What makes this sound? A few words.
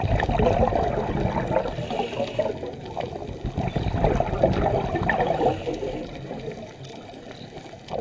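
scuba bubbles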